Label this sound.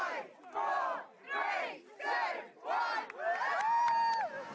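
crowd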